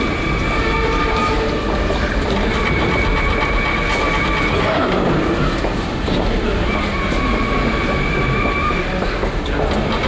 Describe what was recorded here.
21.10.2008 15:30: rotierende Werbeplakate im U-Bahnhof Hermannplatz. advertisement posters rotating